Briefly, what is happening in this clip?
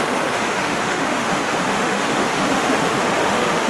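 Steady rushing of the flooded River Wye, a broad, even roar of fast-flowing high water.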